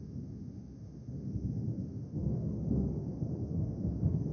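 Thunder rumbling, a low rolling rumble that swells about two seconds in and stays strong.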